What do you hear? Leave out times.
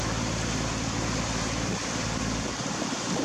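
A boat's engine running steadily while underway, with water washing along the hull and wind buffeting the microphone in gusts.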